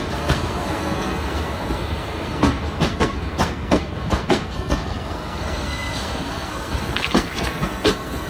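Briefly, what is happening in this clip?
Southern Class 377 Electrostar electric multiple unit pulling into the platform, its wheels clicking over the rail joints in an uneven run of clicks over a steady rumble.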